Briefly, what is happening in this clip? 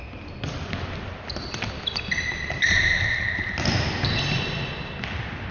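Indoor five-a-side football being played in an echoing sports hall. Players shout and call to each other, and the ball is kicked and bounces with sharp thuds off the hard court.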